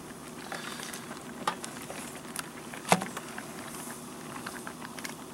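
Pot of pasta water boiling on a pocket stove, with a utensil clinking and scraping against the metal pot while stirring; one sharper clink about halfway through.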